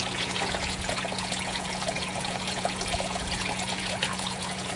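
Water trickling and splashing into an aquaponics swirl filter barrel, with a steady low hum underneath.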